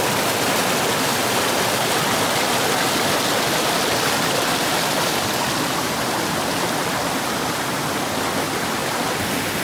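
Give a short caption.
Shallow rocky stream rushing over boulders and small cascades, a steady hiss of running water.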